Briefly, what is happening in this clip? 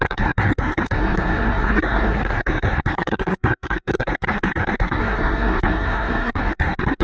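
Steady background noise of the recording, a hiss over a low rumble. It is cut by frequent brief dropouts to silence.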